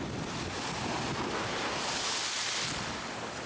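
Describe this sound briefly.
Wind buffeting the microphone over the wash of small ocean waves breaking against shoreline rocks and a seawall.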